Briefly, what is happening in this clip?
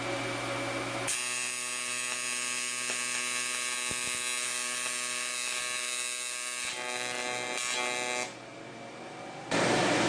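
AC TIG welding arc on thick aluminium, from a PrimeWeld 325: a steady electric buzz with many even tones.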